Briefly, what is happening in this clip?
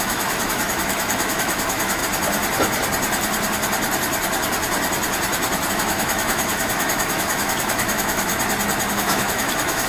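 Rear-loading garbage compactor truck idling steadily.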